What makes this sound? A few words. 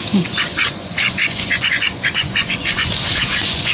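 duck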